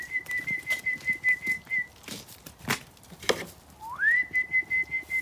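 A person whistling twice. Each whistle slides up to a high note and holds it with a fast flutter for about two seconds, with a couple of sharp knocks in between.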